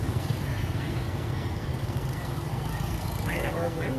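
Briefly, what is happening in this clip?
Motorbikes running slowly through a crowded street market: a steady low engine rumble throughout, with the voices of shoppers and vendors breaking in several times.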